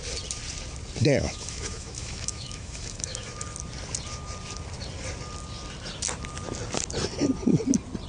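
A man shouts a single sharp "Down" at a dog about a second in. After that come quiet outdoor sounds with a few faint clicks and handling noises, and a short voice sound near the end.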